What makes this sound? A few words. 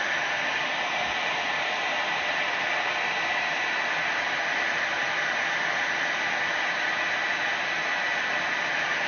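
heat gun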